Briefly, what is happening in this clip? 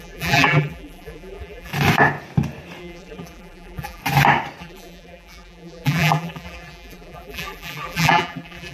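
A kitchen knife chopping a white onion on a wooden cutting board.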